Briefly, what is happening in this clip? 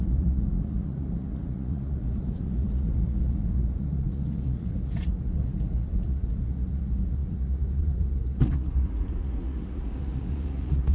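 Car driving on city streets.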